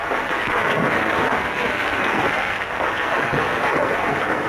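Water splashing and churning as a man swims, under a steady hiss.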